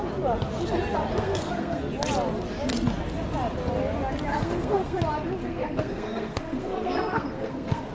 Montmartre, Paris, France - Place des Abbesses
Place des Abbesses, Paris.
Sounds from the street: groups of tourists passing by and a group of young adults and kids playing football. Bell sounds from the Église Saint-Jean-de-Montmartre.